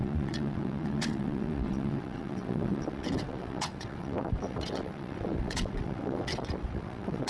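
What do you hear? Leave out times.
Cartridges being pressed one by one into a .308 rifle magazine: a series of sharp, irregular metallic clicks.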